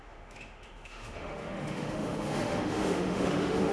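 Otis cargo lift's sliding car doors closing after the door-close button is pressed. It is a low mechanical running noise that grows steadily louder from about a second in.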